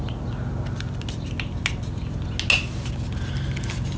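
Small clicks and rustles of a cardboard lipstick box being handled and opened, with one sharper click about two and a half seconds in, over a steady low hum.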